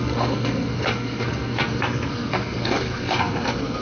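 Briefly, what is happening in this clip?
Shop engine hoist being worked by hand.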